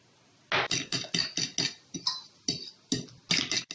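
A utensil clicking against a mixing bowl as beaten egg and grated pecorino are stirred together: about a dozen short, irregular taps, starting about a second in.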